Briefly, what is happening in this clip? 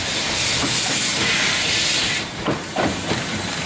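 Narrow-gauge steam locomotive hauling carriages at slow speed.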